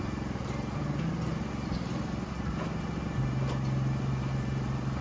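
Norwood HD36 portable bandsaw sawmill running, its engine droning steadily. About three seconds in, a stronger low hum sets in as the engine note changes.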